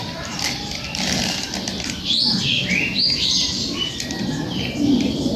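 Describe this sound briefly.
Plastic 3x3 Rubik's cube being turned by hand: quiet clicking and rattling of its layers as the faces are twisted one after another.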